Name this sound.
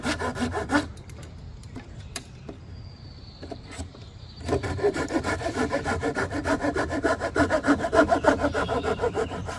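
saw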